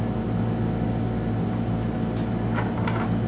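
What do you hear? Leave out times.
Steady mechanical hum of a fan or air conditioner, with a few light clicks and rustles of hands handling a flat ribbon cable and circuit board on the back of a TV panel.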